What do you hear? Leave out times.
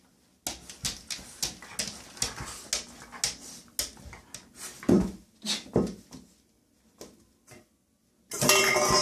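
A puppy's claws scratching and skittering on a shower tray as it scrambles about, with a couple of heavier thumps.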